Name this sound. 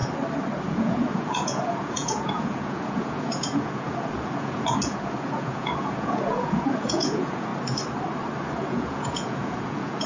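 computer mouse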